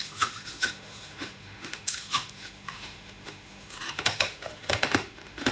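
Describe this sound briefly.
Hard ice being bitten and chewed.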